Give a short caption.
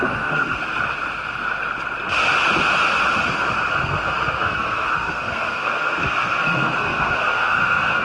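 Choppy sea water sloshing and splashing, with wind buffeting the microphone, over a steady high-pitched hum.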